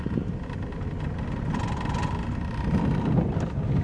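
Car driving on a rough back road, heard from inside the cabin: a steady low rumble of engine and tyres.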